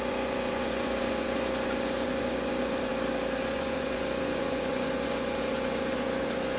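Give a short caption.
Norwood LumberPro HD36 portable bandsaw mill running steadily, its engine under load as the band blade cuts along a large gum log.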